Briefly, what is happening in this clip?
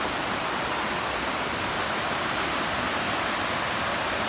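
Steady rushing of a mountain creek's falling water, an even hiss with no change in level.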